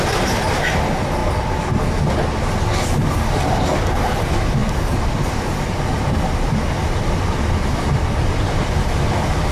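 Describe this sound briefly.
Cabin noise of a Class 376 Electrostar electric multiple unit running on the line.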